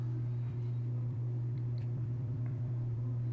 lots of office biz talk eaves drop